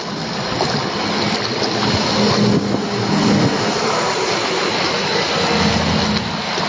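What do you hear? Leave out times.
Floodwater sloshing and splashing at a leaf-blocked roadside drain, with scattered knocks and scrapes and wind buffeting the microphone.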